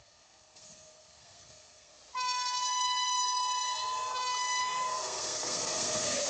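Indian Railways WAP-7 electric locomotive sounding its horn in one long blast of about three seconds while approaching at speed. About five and a half seconds in, the loud rush and rumble of the locomotive and coaches passing close by takes over.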